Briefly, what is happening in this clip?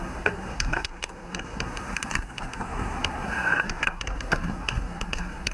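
Road traffic and riding noise.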